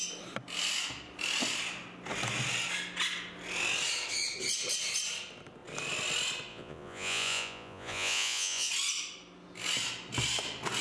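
Green-cheeked conures giving harsh, rasping squawks, one after another about once a second.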